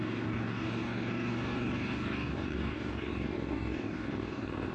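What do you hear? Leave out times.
Triumph Scrambler 1200 XC's parallel-twin engine pulling away and accelerating through the gears.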